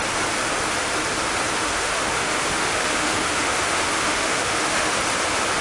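Heavy tropical squall: a steady, even rush of downpour rain.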